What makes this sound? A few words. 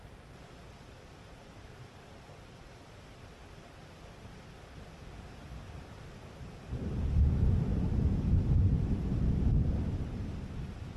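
thunderstorm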